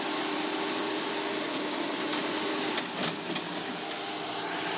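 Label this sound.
skid-steer loader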